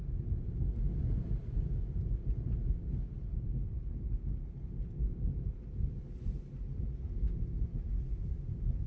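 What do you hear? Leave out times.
Car driving along a wet mountain road: a steady low rumble of road and engine noise.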